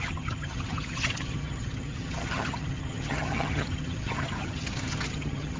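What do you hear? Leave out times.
Shallow muddy water splashing and sloshing as someone wades through it and scoops with a plastic basket, in scattered short splashes.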